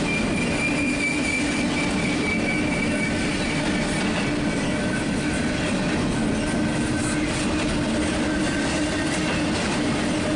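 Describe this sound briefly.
CSX double-stack intermodal well cars rolling past at steady speed, a loud continuous run of steel wheels on rail with a steady low hum.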